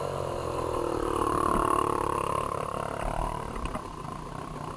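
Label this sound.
motorcycle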